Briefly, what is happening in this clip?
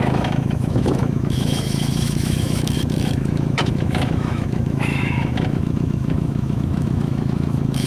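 Small boat's outboard motor running steadily at low speed, a constant low drone, with a rushing hiss that comes and goes over it.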